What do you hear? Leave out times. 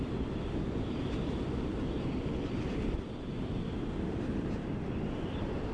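Yamaha Aerox scooter running at road speed, a steady engine drone under heavy wind noise on the microphone.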